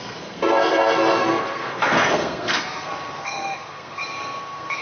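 Short blast of a diesel locomotive's chime horn, the Nathan M5 on ex-Reading SW1200 switcher #1202, lasting about a second and starting about half a second in. About two seconds in there is a sudden sharp crack, followed by the steady rolling sound of passenger cars on the rails.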